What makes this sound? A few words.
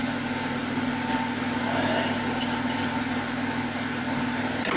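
room hum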